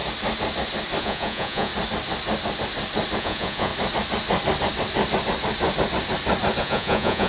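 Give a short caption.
Steam locomotive working, with a steady hiss and a rhythmic beat that grows louder.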